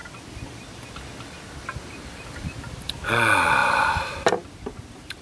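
A man's long breathy sigh, voiced and falling in pitch, lasting just over a second a little past halfway through, with a short click right after it. It is a sigh of appreciation at the roasty aroma of a freshly poured stout. Otherwise only a faint background with a few small ticks.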